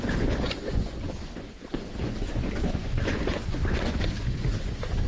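Mountain bike riding over rough trail: an irregular run of knocks and rattles from tyres and bike over bumps, over a constant low rumble.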